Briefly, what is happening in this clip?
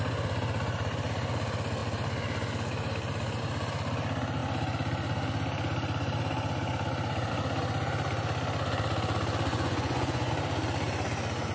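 Single-cylinder diesel engine of a two-wheel power tiller running steadily under load while its rotary tiller works the soil.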